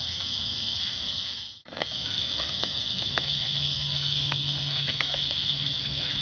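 A steady, high insect chorus buzzing without a break. It cuts out for a moment about one and a half seconds in, then carries on.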